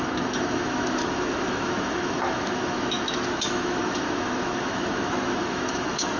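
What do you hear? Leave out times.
Steady background hum of a machine shop, with a few light metallic clicks and taps as hand tools touch the lathe's four-jaw chuck.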